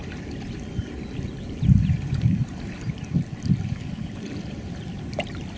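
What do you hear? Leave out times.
Water sloshing and swishing around a person wading waist-deep and sweeping his arms through muddy floodwater.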